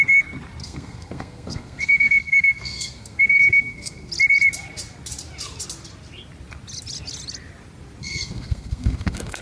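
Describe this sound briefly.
A whistle blown repeatedly in short blasts on one high note, with high chirps from small parrots in between.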